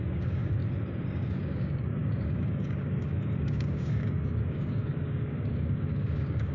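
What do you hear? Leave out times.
Steady rumble of a vehicle driving along a road: engine hum and tyre noise.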